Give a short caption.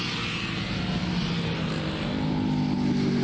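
Several motorcycles lapping a race circuit, their engine notes overlapping and rising and falling in pitch as the riders shift, brake and accelerate through a corner and pass by.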